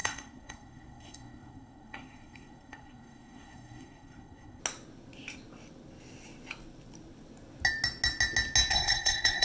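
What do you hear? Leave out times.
Metal measuring spoons clinking: a few scattered light clicks.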